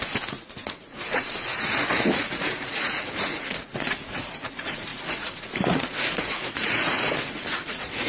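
Irregular rustling and footsteps of a walker and two leashed Akitas moving through grass and fallen leaves, with scattered soft crackles.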